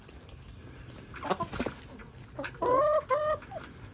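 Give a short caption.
A flock of hens clucking while they feed, in clusters of short calls that bend up and down in pitch.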